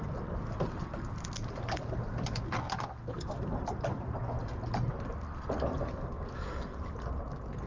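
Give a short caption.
Scattered clicks and knocks of fishing tackle and bait being handled aboard a small fiberglass skiff, over a steady low rumble.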